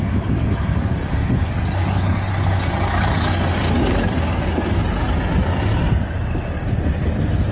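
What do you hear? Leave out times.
Diesel semi-truck engine idling steadily, with wind on the microphone.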